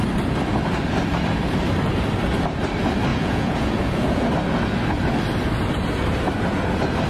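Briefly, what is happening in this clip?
Freight cars of a long mixed freight train (covered hoppers, boxcars, tank cars) rolling steadily past at a grade crossing. Their wheels make a continuous rumble on the rails, with scattered faint clicks.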